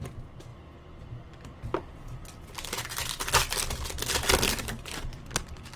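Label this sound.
card pack wrapper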